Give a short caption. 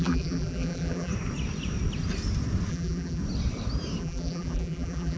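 Small birds chirping faintly over a steady low rumble of wind on the microphone.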